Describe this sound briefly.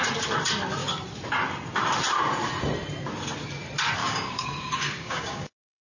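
Steel tie wire being wrapped and twisted with pliers around crossed rebar lying in a metal channel form: irregular metallic scrapes and clicks.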